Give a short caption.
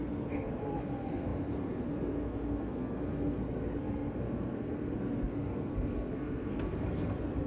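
Interior ride noise of an R160B Siemens subway car on the move.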